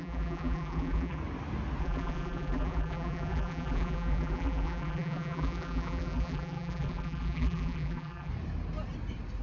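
Steady, loud rumble of road traffic noise out in the street.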